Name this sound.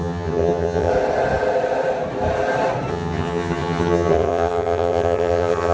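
steam whistle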